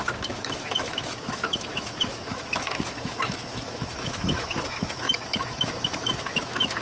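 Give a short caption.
Miniature horse pulling a two-wheeled cart over grass: the cart and harness give off a steady patter of small rattles and creaks as it rolls.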